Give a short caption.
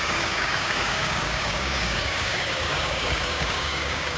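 LEGO trains running on plastic track: a steady, even rolling noise.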